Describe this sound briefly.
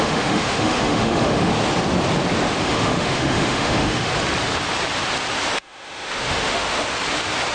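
Heavy rain pouring steadily onto trees, leaves and ground, a dense even hiss.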